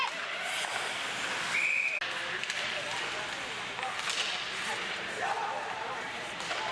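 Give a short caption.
Ice hockey play in an indoor rink: steady noise of skating and play on the ice.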